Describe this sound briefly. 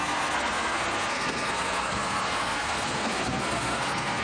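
Plywood sanding machine running: a steady, loud, even noise.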